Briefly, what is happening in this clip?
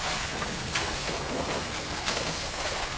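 Swimmer's steady splashing and churning water.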